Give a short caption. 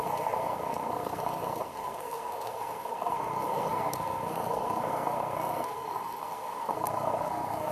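Underwater ambient noise on a coral reef, heard through a diver's camera housing.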